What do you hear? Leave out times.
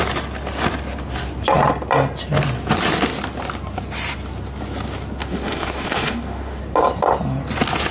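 Foil snack packet crinkling and dry, crisp mathri crackers being tipped out and shuffled on a paper plate, in scattered clusters of short clicks and knocks. A low steady hum runs underneath.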